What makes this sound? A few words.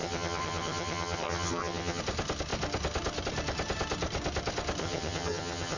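gunfire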